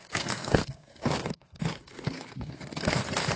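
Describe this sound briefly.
Plastic snack bags and packages crinkling and rustling in irregular bursts as a hand pushes and arranges them inside a cardboard box.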